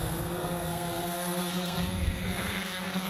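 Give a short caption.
Rakuten multirotor delivery drone's propellers running with a steady pitched buzz as it lifts off and flies, over patches of low rumble.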